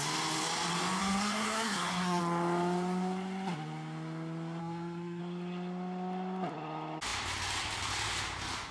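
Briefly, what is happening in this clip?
Rally cars driven flat out past the roadside one after another, each engine revving hard and climbing through several quick upshifts.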